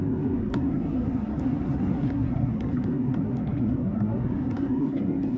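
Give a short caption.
Cabin noise inside a Class 159 diesel multiple unit under way: the steady hum and drone of its underfloor diesel engine and running gear.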